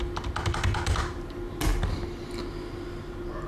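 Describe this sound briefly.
Typing on a computer keyboard: a quick run of about half a dozen light key clicks.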